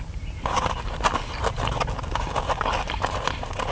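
A person chewing food close to the microphone: a dense run of small mouth clicks that starts about half a second in.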